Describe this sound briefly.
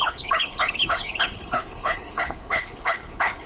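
Wild turkey gobbling repeatedly, in runs of quick rattling notes.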